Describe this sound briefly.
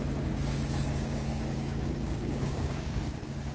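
Pressure washer spraying down a truck's engine bay and cab: the hiss of the water jet over a steady engine hum, the spray easing off briefly a few times.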